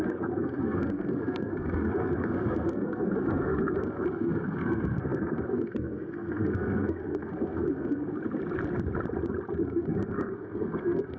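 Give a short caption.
Steady, muffled underwater rumble and gurgling, recorded by a camera submerged in the sea, with many small crackles of moving water and bubbles.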